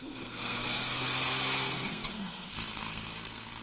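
A car driving past: engine hum and tyre hiss swell to a peak about halfway through, then fade as the engine's tone drops while it goes by.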